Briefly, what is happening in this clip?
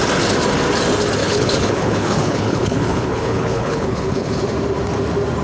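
Steady running noise of a small motor vehicle travelling along a paved road, with road and wind noise.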